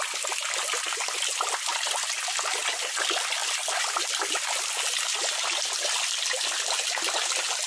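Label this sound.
fountain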